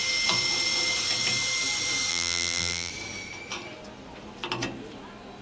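Steady high hiss with faint steady whining tones, dropping off about three seconds in. Then a few light clicks and taps as a gimbal mounting plate is handled against the bolts of a metric thread-checker board.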